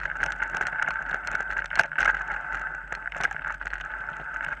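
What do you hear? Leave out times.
Mountain bike rolling along a bumpy dirt trail, heard through a camera mounted on the bike or rider: a steady buzzing hum with frequent knocks and rattles as the bike goes over bumps.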